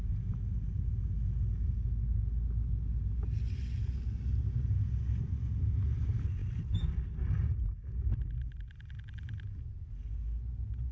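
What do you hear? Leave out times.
Steady low rumble of a vehicle moving along a snow-covered street, picked up by a vehicle-mounted action camera.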